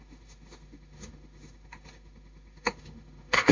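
Handling noise inside an opened satellite receiver: a faint steady hum, then a click about three seconds in and a couple of sharper knocks close together as hands work the cables and power-supply board.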